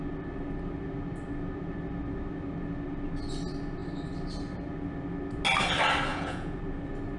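A steady droning hum of several held tones. About five and a half seconds in it is broken by a loud, harsh screech that peaks twice in quick succession and is the loudest sound here.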